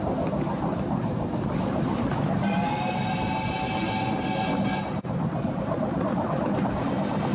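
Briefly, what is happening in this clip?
Miniature railway train running over the track with a steady rumble and wheel clatter, heard from an open carriage.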